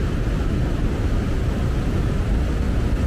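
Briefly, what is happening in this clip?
Wapama Falls' cascades rushing over granite boulders: a loud, steady rush of whitewater.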